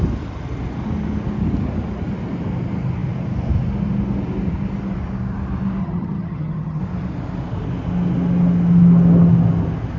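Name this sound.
engine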